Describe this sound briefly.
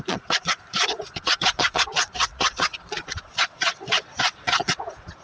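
Kitchen knife cutting raw chicken breast fillet into cubes on a wooden cutting board.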